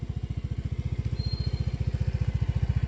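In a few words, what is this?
scooter engine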